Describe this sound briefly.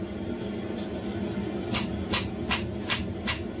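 Hand hammer striking hot steel held in tongs on an anvil, sharp ringing blows.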